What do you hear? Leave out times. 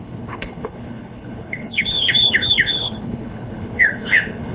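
Water-filled ceramic bird whistle blown in two warbling bursts of quick falling chirps.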